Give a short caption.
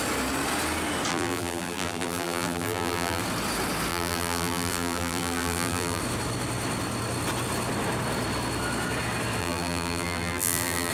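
Heavy Sinotruk HOWO dump truck running its diesel engine hard while tipping, making a loud continuous rumble with a couple of sharp knocks.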